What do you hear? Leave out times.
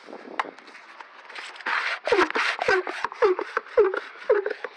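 Hand pump of a pump-up garden sprayer being worked to pressurise the tank.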